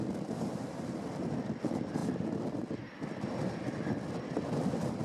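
Twin jet engines of a Boeing 777-200ER climbing out after takeoff: a steady, deep, crackling rumble that stays loud throughout.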